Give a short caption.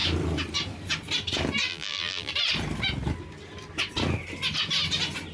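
Captive zebra finches and society finches calling, a busy run of short chirps, with frequent quick wing flutters.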